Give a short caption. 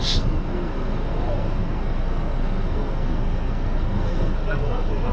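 A safari vehicle's engine running steadily.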